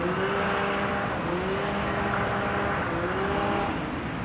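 A motor running three times in a row, each time rising quickly in pitch and then holding steady for about a second.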